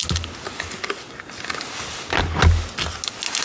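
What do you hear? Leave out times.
Plastic packaging and a foil wrapper crinkling and tearing by hand as a small koban-shaped sweet is taken out and unwrapped.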